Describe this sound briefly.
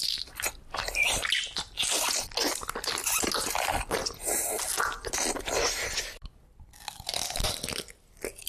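Close-miked biting and chewing of gummy jelly candy: dense clusters of crackly, wet clicks that come and go, with a few short pauses between bites.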